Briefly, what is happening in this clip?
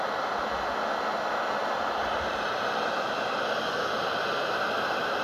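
Electric heat gun running, its fan blowing a steady hiss with a faint motor hum, as it heats the ends of a urethane belt until they turn glossy and start to melt for joining.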